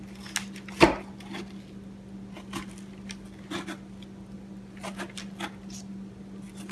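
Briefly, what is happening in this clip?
Kitchen knife cutting slits in rolled strudel dough on a parchment-lined metal baking sheet: irregular soft clicks and scrapes as the blade goes through the dough onto the paper and pan.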